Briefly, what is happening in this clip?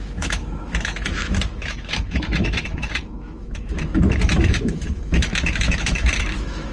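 Knocking and rattling clatter of drain-clearing work under a kitchen sink.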